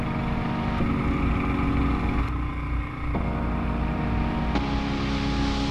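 ATV engine running steadily under way on a dirt trail, with low rumble. Its tone shifts abruptly a few times.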